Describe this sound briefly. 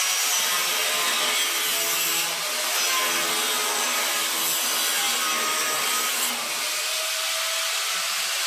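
Handheld angle grinder running continuously, cutting into the steel frame rail of a 1968–72 GM A-body car. Its high whine shifts in pitch and dips briefly a couple of times as the wheel bears into the metal.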